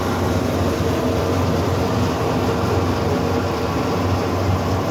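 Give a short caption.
Patos stationary threshing machine running steadily under load, its belt-driven drum and fan churning through straw and grain, over a steady low drone.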